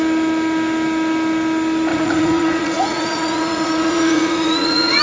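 Wet/dry shop vac running steadily: an even motor hum with a steady whine over it. Near the end a high tone rises.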